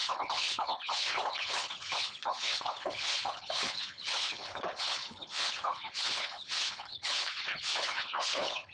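Short hand broom of bundled stalks sweeping dirt and litter across a concrete floor, in quick, even scraping strokes about two a second.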